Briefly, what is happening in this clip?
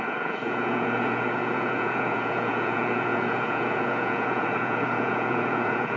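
Zenith Royal 1000 Trans-Oceanic transistor shortwave radio playing a steady hiss of static, with several steady whistling tones running through it, while tuned to an upper shortwave band where no station is coming in.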